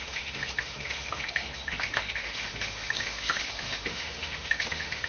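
Battered fish and shrimp sizzling as they fry in hot oil in a skillet, with a dense, steady crackle of popping oil.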